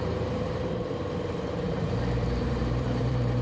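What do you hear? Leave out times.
A 1999 Nova Bus RTS transit bus's Cummins ISC inline-six diesel with ZF Ecomat automatic, heard from on board.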